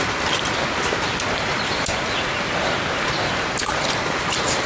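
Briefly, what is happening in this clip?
Close-up eating sounds: a man chewing frog meat pulled off the bone, with scattered wet mouth clicks and smacks over a steady background hiss.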